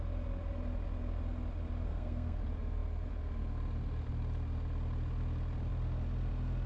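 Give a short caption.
BMW R1250GS Adventure's boxer-twin engine running steadily while riding, with wind and road noise.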